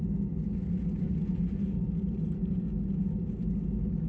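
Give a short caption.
Steady low rumble and hum inside the cabin of an Airbus A320 airliner as it taxis on the ground, the engines running at low power.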